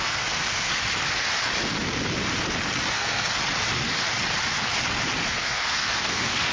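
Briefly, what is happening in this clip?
Steady rushing noise of wind buffeting the microphone and skis hissing over the snow while being towed at speed by two dogs.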